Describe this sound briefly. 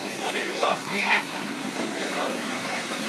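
Cricketers' voices calling and shouting across the field in short, rising and falling calls, over a steady low hum.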